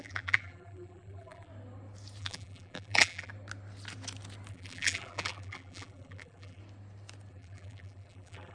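A plastic clay mold being handled: sharp plastic clicks and taps, the loudest about three seconds in and a cluster around five seconds, with soft peeling and squishing as green modelling clay is pulled out of the mold and kneaded. A steady low hum runs underneath.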